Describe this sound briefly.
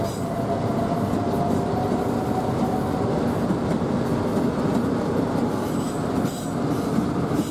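Class 50 diesel-electric locomotive 50 049 'Defiance' running as it moves slowly along the platform, its English Electric engine making a steady rumble.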